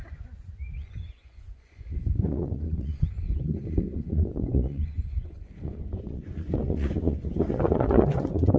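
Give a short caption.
Gusting wind buffeting the microphone, coming in waves.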